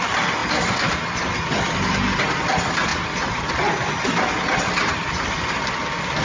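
Powder bag packing machine running: a steady mechanical whir with sharp clacks about once a second, at uneven spacing.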